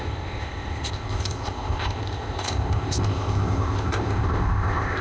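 Scattered light metallic clinks and clicks from handling tools and parts, with one sharper click about three and a half seconds in, over a low rumble.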